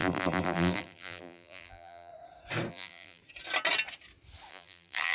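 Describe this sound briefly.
Irregular knocks and clatter, with stretches of scraping and rustling, as a wooden-handled shovel and a rough wooden slat gate are handled.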